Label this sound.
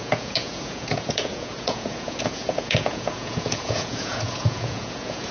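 hands handling camera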